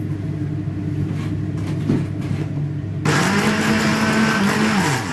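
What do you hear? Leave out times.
Electric blender chopping raw cauliflower into rice-sized bits, run in pulses: the motor spins up, dips and spins up again several times.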